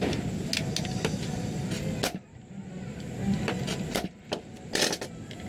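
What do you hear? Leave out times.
Utility-knife blade scraping and prying at the seam of a swollen Hubsan Zino drone battery's plastic case.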